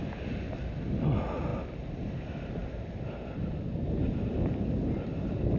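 Wind rumbling on the microphone of a camera carried by someone walking, with muffled footsteps on packed snow swelling about once a second.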